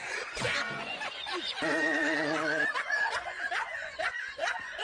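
High-pitched giggling and laughter in short repeated bursts. About two seconds in, a steady wavering tone is held for about a second.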